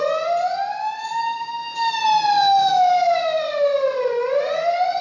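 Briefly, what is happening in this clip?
A man imitating a wailing ambulance siren with his voice into a handheld microphone. It is a slow rise and fall in pitch.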